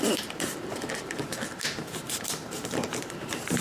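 Origami paper being folded and creased by hand: quiet rustling of the sheet, with two sharp crackles about two seconds in.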